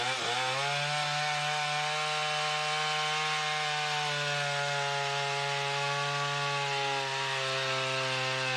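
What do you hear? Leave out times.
Vintage Husqvarna two-stroke chainsaw cutting through a log.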